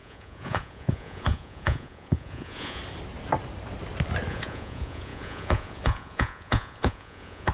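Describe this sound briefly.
Small hatchet chopping a thin birch stem.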